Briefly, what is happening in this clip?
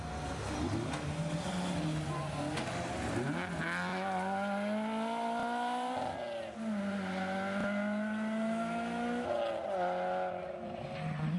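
Rally cars' engines revving hard on a gravel stage, the note rising and dropping sharply again and again through gear changes and lifts as one car after another passes.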